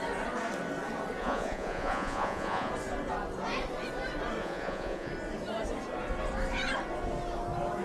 ulrichsberg, esv-halle - pausen-atmo »personen der handlung - ein fest«, peter ablinger: »landschaftsoper ulrichsberg«, VII. akt